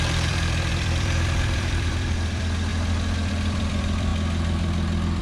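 1951 Studebaker Champion's flathead straight-six idling steadily through a newly fitted makeshift exhaust with a Toyota Corolla muffler, running fairly quietly, almost like a normal car.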